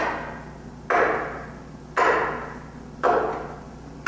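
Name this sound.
knocking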